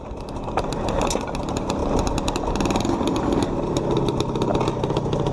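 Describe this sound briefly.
Dirt bike engine running at low speed down a steep rocky hill, rough and pulsing, with clatter from the rocky ground.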